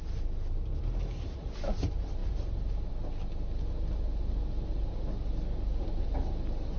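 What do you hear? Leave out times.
A car's engine running, heard from inside the cabin as a steady low rumble, with a few light clicks and knocks scattered through it.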